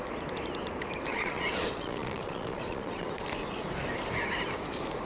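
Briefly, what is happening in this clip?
Spinning fishing reel clicking.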